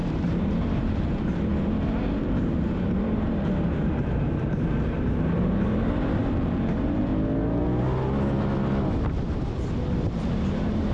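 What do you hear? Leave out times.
Side-by-side UTV engine running under constantly changing throttle while driving over sand dunes.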